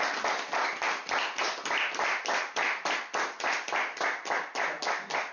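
Hand clapping in a steady quick rhythm, about four to five claps a second.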